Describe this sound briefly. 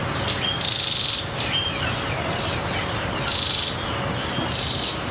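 Morning nature ambience.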